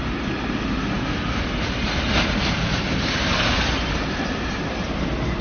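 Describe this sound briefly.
A track-maintenance work train's hopper wagons and track machines rolling past close by: a steady rumble of steel wheels on the rails with clattering over the joints.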